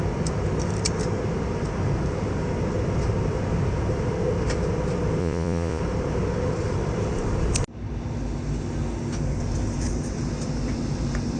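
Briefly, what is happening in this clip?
Steady cabin noise of an Airbus A320 in flight: a deep rush of airflow and engine rumble heard inside the cabin.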